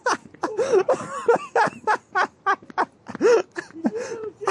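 A flock of birds calling: many short, harsh calls overlapping, several a second.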